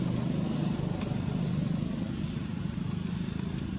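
Steady low drone of an engine running, holding an even pitch, with a couple of faint ticks over it.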